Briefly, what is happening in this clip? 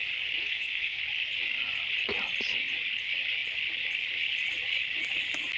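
Steady, high-pitched chorus of insects at dusk.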